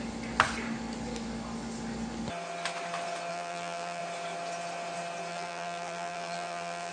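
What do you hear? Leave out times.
An HP laptop being turned over and set down on a hard tabletop.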